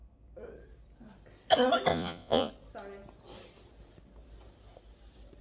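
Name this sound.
cough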